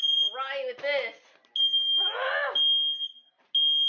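Household smoke alarm going off, set off by smoke from burnt bread: a loud, high-pitched steady tone in long blasts that break off and restart. A voice cries out twice between the blasts.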